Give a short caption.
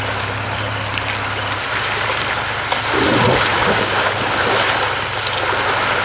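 River water flowing steadily around an elephant wading in it.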